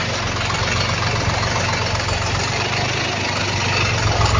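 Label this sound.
reversing alarm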